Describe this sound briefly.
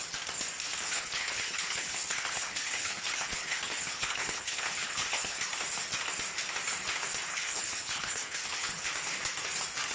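Pedal-driven Hattersley single-width loom weaving Harris Tweed.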